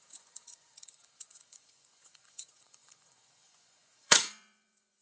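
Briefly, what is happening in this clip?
Light rustling and small clicks of footsteps through dry leaves and palm fronds.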